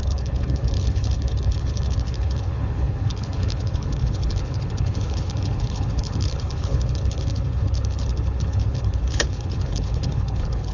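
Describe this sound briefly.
A Ford Ka heard from inside its cabin while driving slowly: a steady low rumble of engine and road noise. The engine note rises and falls gently with the revs, and there are a few light clicks.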